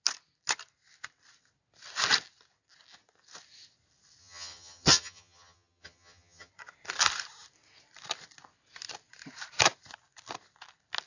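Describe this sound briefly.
Steel garden spade digging and turning soil: the blade is driven in, scrapes and cuts through the earth, and clods crumble and fall.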